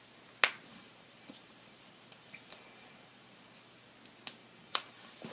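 Snap fasteners on a baby sleeper being pressed shut: a handful of sharp clicks spread over several seconds, with a soft rustle of fabric near the end.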